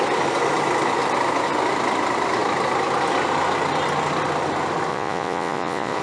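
City bus engine running steadily close by, over general street traffic noise.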